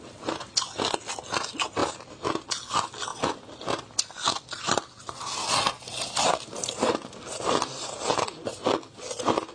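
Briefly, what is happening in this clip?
Thick freezer frost being bitten and chewed close to the microphone: a rapid, irregular run of crisp crunches.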